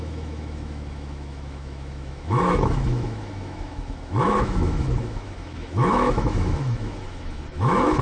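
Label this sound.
car engine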